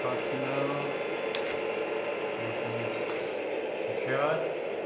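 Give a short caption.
1/14 RC metal hydraulic excavator running with a steady hum, its hydraulic pump left on while the bucket attachment is refitted.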